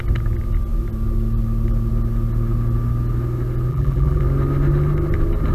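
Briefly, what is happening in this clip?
Single-turbo (Precision 6266) Audi A4 3.0-litre V6 engine heard from inside the cabin, accelerating hard. Its pitch climbs steadily and drops back at each upshift, several times in a row, over a constant low rumble of road and exhaust noise.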